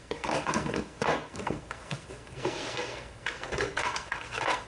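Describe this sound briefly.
Plastic makeup compacts, tubes and containers clicking and clattering against each other and a plastic storage basket as they are rummaged through, in uneven runs of sharp clicks.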